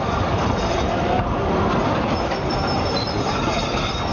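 Articulated tram passing close by, its steel wheels running noisily on the rails. Thin, high wheel squeals come in from about halfway.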